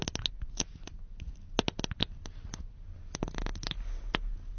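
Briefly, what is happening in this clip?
Close-miked handling of a plastic lip gloss tube and its cap: irregular taps, clicks and short scratchy scrapes, as the cap is worked off and the applicator wand drawn out.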